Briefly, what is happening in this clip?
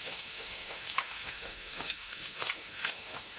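Squares of dough deep-frying in hot oil in a pot.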